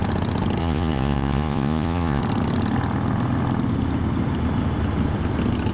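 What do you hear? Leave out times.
Harley-Davidson Iron 883's air-cooled V-twin engine running steadily at a low, even speed.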